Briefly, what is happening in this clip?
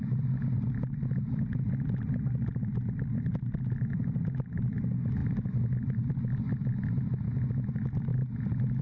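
A steady, loud, low engine drone running at an even speed throughout, with no revving or breaks.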